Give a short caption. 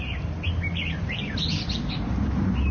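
Red-whiskered bulbuls calling: a busy, irregular string of short chirping notes, with louder clusters of calls now and then.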